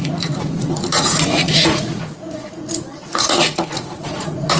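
Puffed rice mix being tossed and stirred by hand in an aluminium bowl: dry rustling and scraping, with a few sharp knocks against the bowl's side, over a steady low hum.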